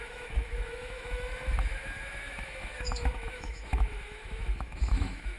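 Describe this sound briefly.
Go-kart motor whining while racing.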